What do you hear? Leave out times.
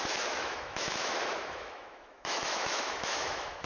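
A ring of firecrackers, a heksenkring, going off in rapid chain succession. It makes a dense, continuous crackle of sharp bangs.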